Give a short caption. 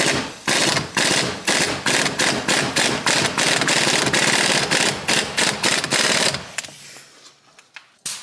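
Impact wrench hammering on the steering-wheel centre bolt, a T50 Torx, of a 2022 Camaro ZL1, working the tight bolt loose. It comes in a couple of short bursts first.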